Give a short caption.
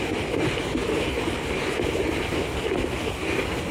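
Steady rumbling, rattling noise with many light irregular clicks.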